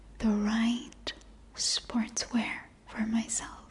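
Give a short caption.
A woman whispering close to the microphone.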